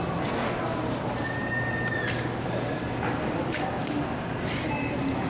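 Supermarket ambience: indistinct voices over a steady low hum, with scattered clicks and knocks and a short, held high tone about one and a half seconds in.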